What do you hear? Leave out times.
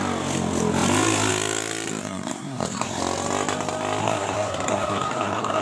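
Traditional Thái folk singing with long, held, slightly wavering notes.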